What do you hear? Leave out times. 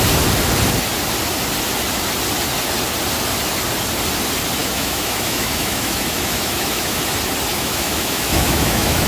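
Rhine Falls' white water rushing: a loud, steady noise of falling water.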